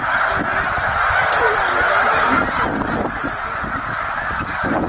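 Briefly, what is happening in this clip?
A huge flock of snow geese calling all at once: a dense, unbroken chorus of honking.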